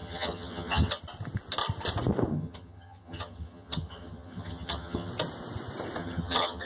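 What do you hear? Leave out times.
Irregular clicks and taps from metal parts being handled inside a machine.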